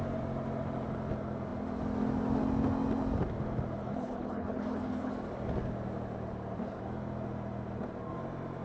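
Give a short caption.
Aprilia Tuono 660's parallel-twin engine heard on board while riding, with wind rush. The engine pulls through the gears, its pitch stepping down at each change.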